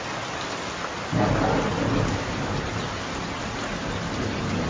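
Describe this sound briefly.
Steady rainstorm, rain falling hard.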